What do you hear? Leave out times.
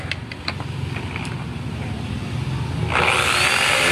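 A few knocks and clatters of metal.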